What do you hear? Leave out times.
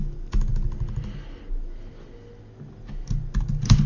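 Typing on a computer keyboard.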